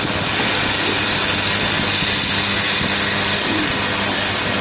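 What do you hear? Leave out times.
Carbon arc lamp burning with a steady crackling hiss and a faint low hum.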